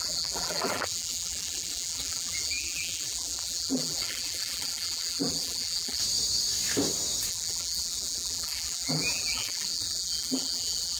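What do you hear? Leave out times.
Steady high-pitched insect chorus.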